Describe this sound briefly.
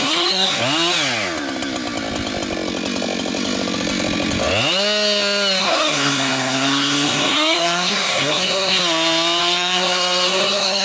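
Husqvarna 592XP two-stroke chainsaw engine running.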